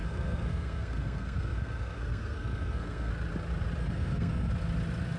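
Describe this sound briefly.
Bobcat E50 mini excavator's 48 hp Tier 4 diesel engine running steadily at idle.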